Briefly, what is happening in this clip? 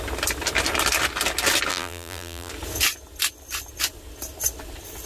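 Broth simmering in a cast-iron skillet on a portable butane stove.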